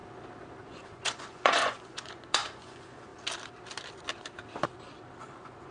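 Small metal picture hangers being handled and set down on a wooden panel: a series of light clicks and clinks, with a short clatter about two seconds in as the loudest.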